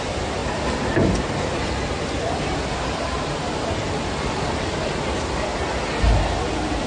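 Steady rushing noise of falling water from the conservatory's indoor waterfall, under faint voices of people nearby. A sharp knock comes about a second in and a low thump near the end.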